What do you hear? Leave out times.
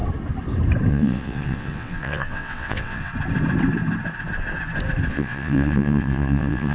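Underwater sound of a diver hand-pulling milfoil.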